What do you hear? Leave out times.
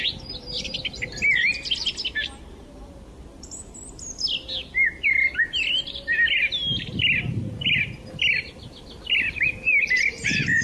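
Birds chirping and trilling in several bursts of quick calls and fast trills, with short lulls between them.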